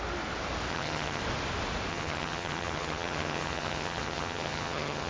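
Steady rush of sea surf mixed with wind, an even roar without distinct breaks.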